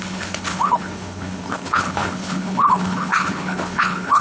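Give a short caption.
Domestic turkey calling.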